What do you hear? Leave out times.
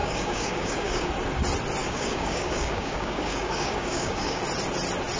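Charcoal pencil rubbing and scratching on drawing paper in quick repeated strokes.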